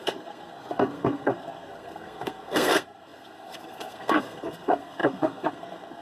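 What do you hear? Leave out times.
A deck of tarot cards shuffled by hand: scattered soft snaps and taps.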